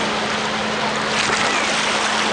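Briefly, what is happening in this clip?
Small Lake Ontario waves washing and lapping along the sandy shore in a steady rush, with small splashes of water being scooped at the water's edge. A steady low hum runs underneath.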